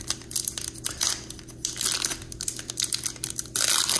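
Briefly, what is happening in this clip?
Plastic wrapper of an Upper Deck MVP Hockey card pack being torn open and crinkled by hand.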